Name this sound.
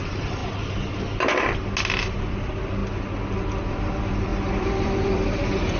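metal clink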